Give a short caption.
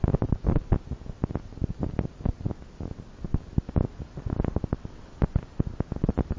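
Irregular clicks and knocks.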